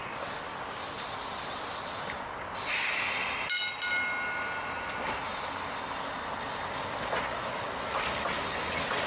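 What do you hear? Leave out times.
Vintage electric streetcar running toward and past close by: wheels clattering over the rail joints with a light squeal.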